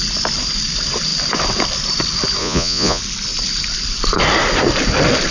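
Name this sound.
handling noise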